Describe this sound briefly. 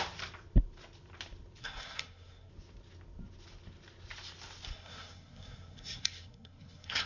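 Paper documents being handled and shuffled.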